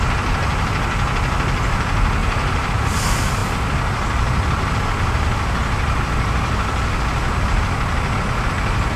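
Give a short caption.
Steady low outdoor background rumble with no clear events.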